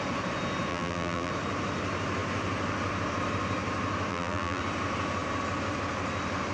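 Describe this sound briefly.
Ship's engine room machinery running: a loud, steady din of large marine diesel engines and auxiliary machinery, with a steady whine on top.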